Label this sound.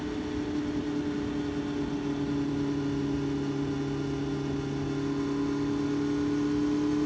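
motorcycle engine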